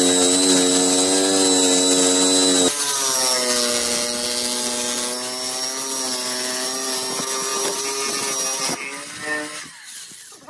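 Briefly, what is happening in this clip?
Makita jigsaw running and cutting through a thick wooden block, its motor whine wavering a little as the blade works through the wood.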